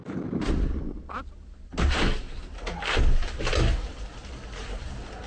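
A few heavy thumps and knocks, the loudest two about half a second apart.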